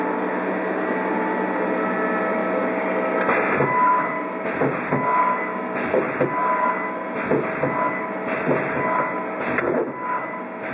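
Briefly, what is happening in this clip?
Haas HL-2 CNC lathe running with a steady hum.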